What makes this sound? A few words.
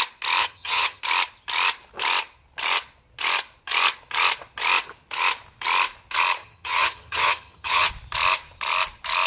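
paint sprayer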